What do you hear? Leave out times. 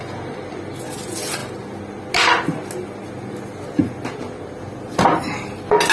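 Butcher's knife clinking and knocking against the wooden block and rib bones while a rack of breast ribs is cut.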